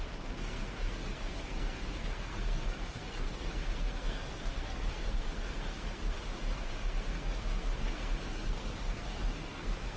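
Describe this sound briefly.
Small, shallow woodland creek flowing and trickling over rocks in a steady wash of water noise, with a low rumble underneath.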